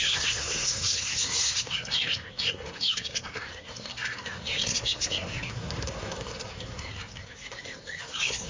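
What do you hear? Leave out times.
A flock of caged zebra finches calling.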